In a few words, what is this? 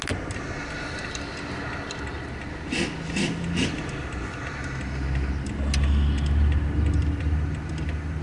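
car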